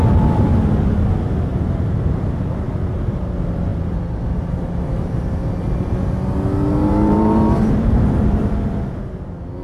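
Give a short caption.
Kawasaki Z900's inline-four engine on the move, its pitch climbing as the throttle is opened and sinking back on the overrun several times.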